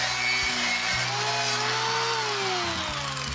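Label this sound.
grinder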